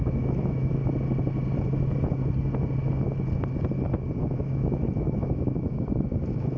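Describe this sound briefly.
Motorcycle engine running at a steady cruise with a constant hum, and wind buffeting the microphone as it rides.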